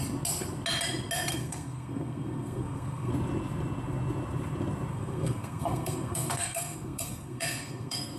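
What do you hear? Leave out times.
Metal spoon clinking and scraping against a mixing bowl while the olive and tomato topping is scooped out, in short sharp strikes.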